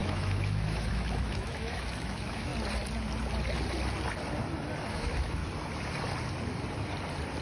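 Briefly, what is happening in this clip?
Floodwater flowing across a road makes a steady rushing hiss.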